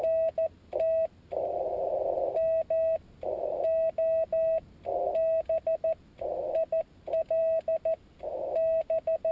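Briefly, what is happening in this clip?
Morse code (CW) from a Yaesu FT-817D transceiver: a single steady-pitched tone keyed on and off in dots and dashes, with short patches of hiss in the same narrow pitch range between some characters.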